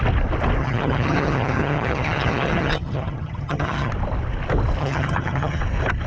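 Wind buffeting the action-camera microphone over water splashing from kayak paddle strokes. A sharp knock comes about three seconds in, after which the splashing eases and a few lighter clicks follow.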